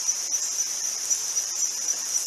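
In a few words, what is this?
insects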